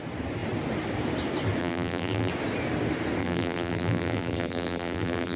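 Natural ambience with small birds giving short, thin chirps now and then over a faint steady hiss, with a steady high-pitched insect drone throughout.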